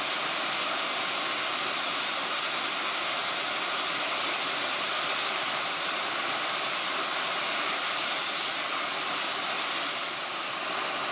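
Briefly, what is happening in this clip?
Somerset & Dorset Joint Railway 7F 2-8-0 steam locomotive No. 53808 standing and blowing off steam: a loud, steady hiss.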